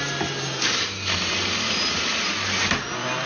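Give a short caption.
Breville Juice Fountain Elite 1000-watt centrifugal juicer running, its motor pitch sagging and climbing back again and again as produce is pushed down the feed chute and shredded. Occasional knocks from the pusher and produce in the chute.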